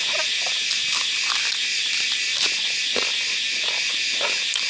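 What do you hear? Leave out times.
Steady high-pitched chorus of forest insects.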